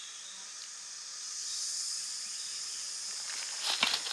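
Steady high-pitched insect drone. Dry leaves crackle and rustle under a hand sorting through leaf litter near the end.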